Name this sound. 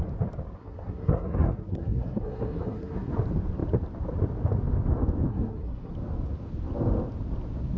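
rain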